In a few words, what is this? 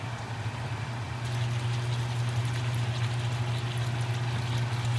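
cooking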